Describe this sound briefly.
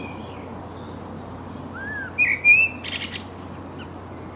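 Birds chirping and calling over a faint steady outdoor background.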